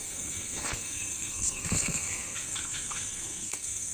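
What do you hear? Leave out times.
Steady high-pitched drone of insects in the forest.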